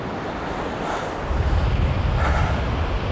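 Wind buffeting the microphone over the rush of rough surf breaking on the shore, the gusts growing stronger about halfway through.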